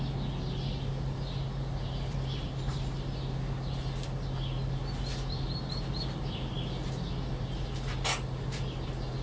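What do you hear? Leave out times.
Chicks peeping in many short, high calls, scattered throughout, over a steady low hum.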